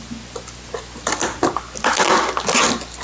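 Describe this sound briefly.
Cardboard box flaps and brown packing paper being pulled open and crumpled by hand.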